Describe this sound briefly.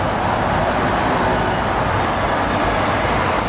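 Diesel engines of articulated lorries running as they pull slowly past, over a steady roar of traffic.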